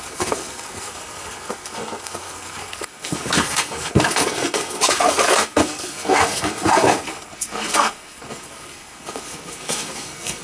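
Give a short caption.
Rustling of clothes and a leather jacket being pulled on, with clicks and knocks from a gun being handled.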